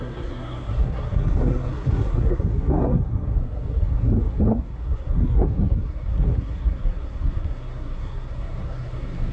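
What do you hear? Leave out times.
Metal knocks and clanks as hoses and pipe couplings are handled and fitted at a tanker's pump outlet, over a steady low rumble.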